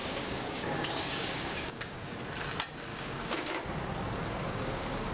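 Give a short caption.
Stir-frying in a wok: sizzling with clanks and scrapes of the metal ladle against the pan.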